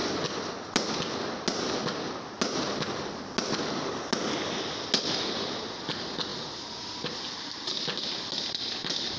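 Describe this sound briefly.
Fireworks display going off: a dense, steady crackle of bursting aerial fireworks, broken by many sharp bangs.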